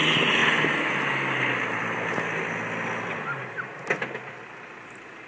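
Volkswagen Amarok ute's engine running low as it crawls on a steep dirt slope, with a steady hiss above it, the whole fading away and the engine dropping out after a little over three and a half seconds. A few faint clicks follow about three and a half seconds in.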